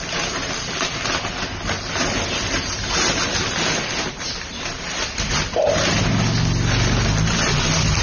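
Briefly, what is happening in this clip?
Dry alang-alang (cogon) grass and a clear plastic bag rustling and crackling irregularly as the grass is handled and packed into the bag.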